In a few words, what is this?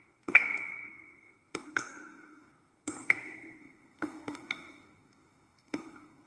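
pings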